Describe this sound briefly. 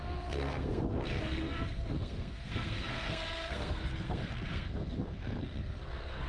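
OMPHOBBY M7 electric RC helicopter flying, its rotor and motor buzz gliding up and down in pitch as it manoeuvres, over heavy wind buffeting on the microphone.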